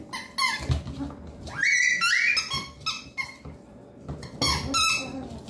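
Papillon puppies play-fighting: short high-pitched yips and yelps in quick clusters, one sharply rising yelp about two seconds in and another burst of yips about a second before the end, with a few soft knocks as they tumble.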